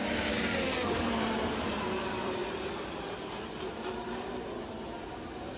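A racing car's engine passing by: its note sweeps down in pitch as it goes past about a second in, then fades as the car moves away.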